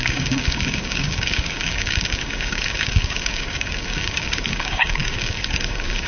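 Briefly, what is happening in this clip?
Underwater ambience picked up by the camera.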